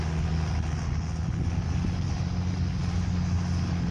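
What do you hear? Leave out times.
Oliver 1855 tractor's six-cylinder turbo diesel engine running steadily, its low drone holding a constant pitch.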